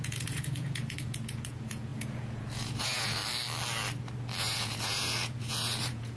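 A quick run of light clicks or taps, then several short rustling swishes, over a low steady hum.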